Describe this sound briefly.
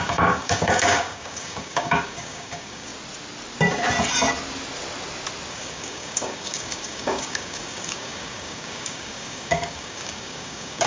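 Steel Chinese cleaver knocking and clattering against a wooden cutting board.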